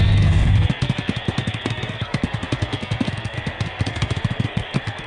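Rapid, irregular clicking, several clicks a second, over a faint steady hiss, starting about half a second in and stopping just before the end.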